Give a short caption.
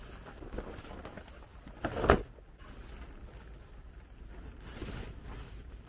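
Fabric rustling of a jacket being pulled off and handled, in several short swishes.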